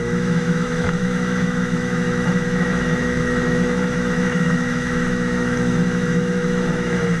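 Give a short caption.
Engine and propeller of an ultralight flying boat (trike wing over an inflatable hull) running loud and close as it taxis on water.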